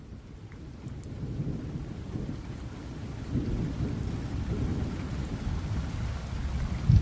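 Steady rain with rolling thunder, fading in and growing louder, with the heaviest low rumble near the end.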